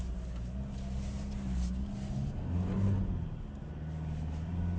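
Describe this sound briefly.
Ford Ranger pickup's engine heard from inside the cab while driving over sand.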